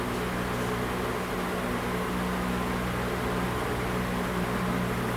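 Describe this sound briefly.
Steady low machine hum of room tone, a drone with a few steady low pitches and no other events.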